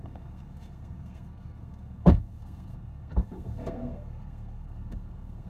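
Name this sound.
car door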